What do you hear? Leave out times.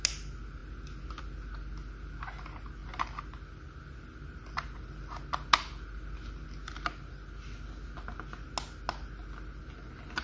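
Scattered light plastic clicks and taps as a CR2032 coin battery is fitted into a plastic toy drawing board and its small plastic battery cover is pressed shut.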